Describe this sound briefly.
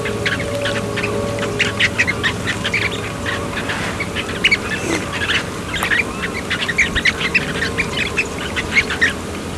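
A flock of short-billed dowitchers calling: many short, high notes in quick, irregular succession, over a steady faint hum.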